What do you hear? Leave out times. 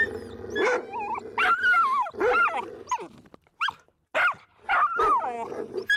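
Dog barking in bouts of a few short barks.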